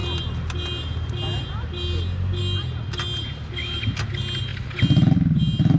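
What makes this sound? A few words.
quad engine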